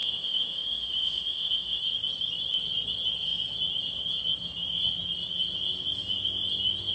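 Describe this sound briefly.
A steady high-pitched chorus of small calling creatures, dense and unbroken throughout.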